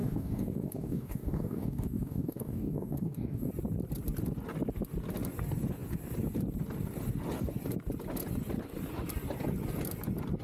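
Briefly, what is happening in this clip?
Salsa Cassidy full-suspension mountain bike running down a rough trail: a steady low rumble of tyres and wind buffeting the microphone, with frequent small rattles and clatters from the bike throughout.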